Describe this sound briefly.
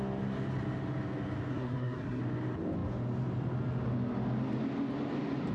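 Bugatti Veyron's quad-turbo W16, fitted with a Mansory exhaust, heard from inside a car following it at motorway speed.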